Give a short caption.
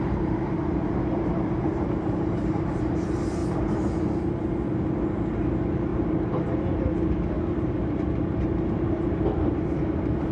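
MTR M-Train electric multiple unit running at speed, heard inside the carriage: a continuous rolling rumble of wheels on rail with a steady hum.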